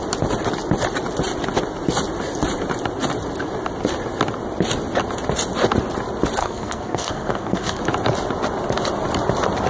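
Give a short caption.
Footsteps on a hiking trail, a quick irregular series of light crunches.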